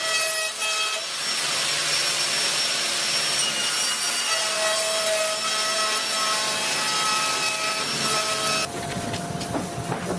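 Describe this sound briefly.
Handheld plunge router running and cutting into a timber door frame, a steady hiss with a high motor whine.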